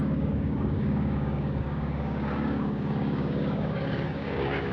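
Small propeller airplane flying over, its engine giving a steady drone.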